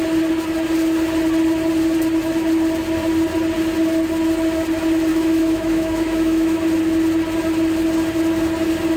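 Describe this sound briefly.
Steady, loud machine hum with one constant pitch, typical of an electric motor running at fixed speed, with a faint hiss under it.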